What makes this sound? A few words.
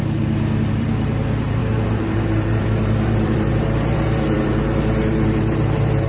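lawn mower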